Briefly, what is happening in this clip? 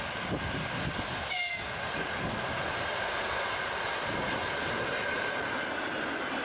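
EP2D DC electric multiple-unit train approaching and running past at speed.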